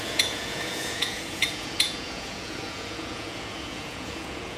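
Lab sigma-blade mixer (kneader) running with white powder in its steel trough: a steady machine noise, with five sharp metallic clinks in the first two seconds that then stop.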